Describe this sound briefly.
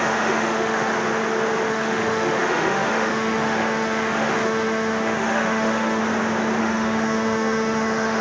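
Corn dryer machinery running: a steady mechanical whir from its electric drive motors and moving parts.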